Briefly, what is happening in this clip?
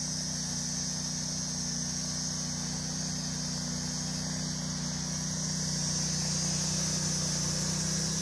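Norwood portable bandsaw mill running under load, its small engine holding a steady speed while the band blade saws through a log.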